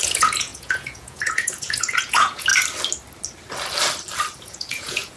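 Soft, wet squishing and rustling of hands working hair product through a doll's wet hair, in short irregular bursts.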